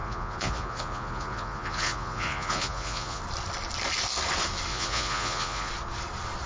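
Cardboard box and card token sheets being handled: a few light taps and clicks, then a papery rustle a little over three and a half seconds in.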